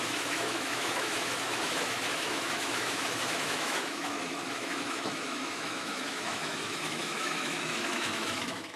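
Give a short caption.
Submersible sump pump running under water, its discharge spraying water up and splashing back down into a bathtub in a steady loud rush.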